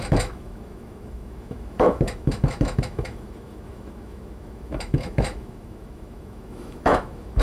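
Hands pressing and patting a small piece of pastry dough flat for a pie's top crust on a wooden tabletop, giving short clusters of soft taps and knocks on the wood with quiet gaps between them; the loudest knock comes about six and a half seconds in.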